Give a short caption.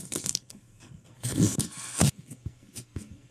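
Pen-style craft knife cutting through plastic packing tape on a cardboard box: scratchy tearing strokes.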